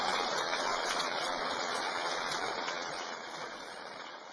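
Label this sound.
audience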